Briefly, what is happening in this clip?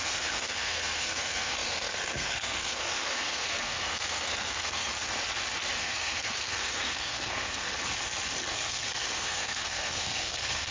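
Rice and vegetables frying in a nonstick skillet, a steady sizzling hiss, while a wooden spoon stirs through it with soft scraping strokes now and then.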